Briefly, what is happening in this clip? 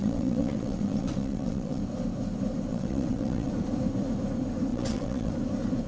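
Diesel shunting locomotive engine running steadily, heard from the cab while the locomotive creeps along the yard track.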